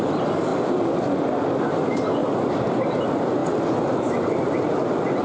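Steady background hubbub of a large hall: an even, indistinct murmur, with a few faint short high chirps.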